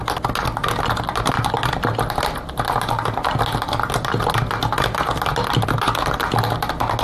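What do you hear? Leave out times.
Continuous fast typing on a full-aluminium NovaTouch keyboard fitted with lubed Topre switches and PPS keycaps: a dense, steady stream of keystrokes with a couple of brief pauses.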